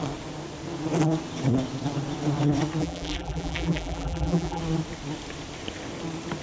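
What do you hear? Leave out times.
Flying insects buzzing close by, a low hum that swells and fades as they circle, with scattered sharp clicks.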